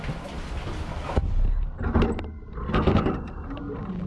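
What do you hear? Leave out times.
A lift's sliding doors and a plastic ride-on toy car rolling out over a hard floor.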